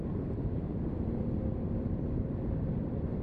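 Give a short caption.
Steady engine and road noise of a vehicle driving on a highway.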